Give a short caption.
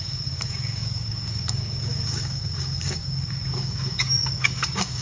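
Macaques moving through twigs and dry leaves.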